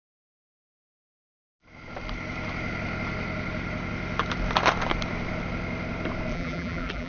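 Silence for about two seconds, then a steady low hum of idling vehicle engines with a few faint clicks.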